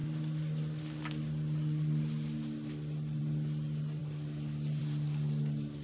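A mass of honey bees buzzing in a loud, steady low hum, the colony stirred up as it is handled and moved into a new hive box.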